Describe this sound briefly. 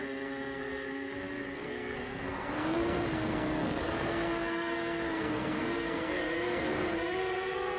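QAV250 quadcopter's four brushless motors and propellers whining, several tones gliding steadily down in pitch as the throttle is eased off.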